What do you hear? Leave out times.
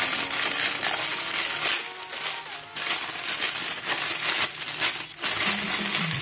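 Thin plastic bag being crumpled and pulled open by hand.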